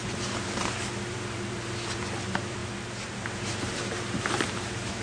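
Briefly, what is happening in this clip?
Light rustling and brief clicks of a fabric backpack being handled, over a steady low hum.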